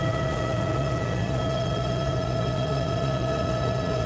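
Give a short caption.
Helicopter running in flight, heard from inside the cabin: a steady low drone with a constant whine above it.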